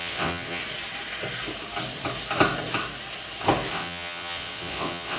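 Chicken pieces and curry paste sizzling in a hot wok as a spatula stirs them, with several sharp scrapes of the spatula against the pan, the loudest about two and three seconds in.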